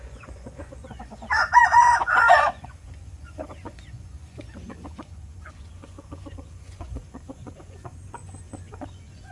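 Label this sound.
rooster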